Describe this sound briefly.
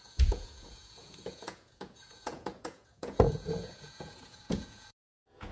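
Irregular light knocks and clattering, the sound of objects being handled and set down.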